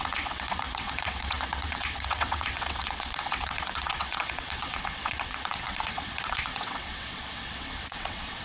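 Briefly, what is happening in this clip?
Fast typing on a split mechanical keyboard.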